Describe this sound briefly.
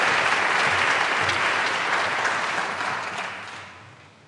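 Concert audience applauding.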